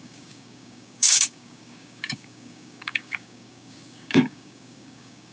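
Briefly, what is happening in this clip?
Small handling sounds of nail-stamping work with a polish bottle and metal stamping plate.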